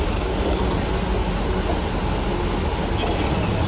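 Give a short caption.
Steady low rumble of a city bus's engine and road noise, with no change in pitch.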